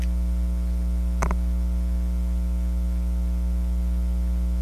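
Steady electrical mains hum with a stack of even overtones, and a faint click about one and a half seconds in.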